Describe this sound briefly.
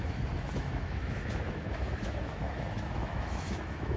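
Steady low rumble of wind buffeting the microphone and tyres rolling on the path while riding a beach cruiser bicycle.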